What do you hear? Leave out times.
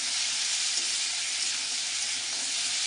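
Chopped vegetables sizzling in hot oil in an aluminium kadai, stirred with a metal spatula that scrapes and knocks against the pan now and then.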